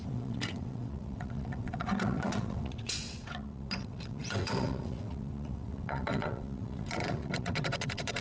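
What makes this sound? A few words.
bike shock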